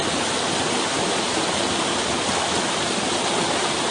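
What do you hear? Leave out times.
Turbulent, shallow stream rushing over stones and small rapids: a steady, even water noise that does not change.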